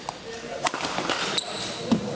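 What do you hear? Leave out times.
Badminton singles rally.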